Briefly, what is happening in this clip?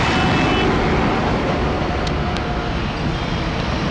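Diesel engines of a line of large modern farm tractors driving past one after another, with the hum of their big tyres on tarmac. The sound stays loud throughout, easing slightly in a gap between tractors.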